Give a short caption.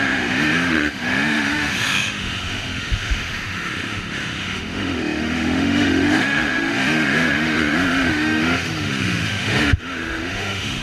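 Honda CRF250R four-stroke single-cylinder motocross engine ridden hard, its revs rising and falling over and over as the throttle is worked, with a few brief throttle cuts and some sharp knocks. Wind rush on the microphone runs under it.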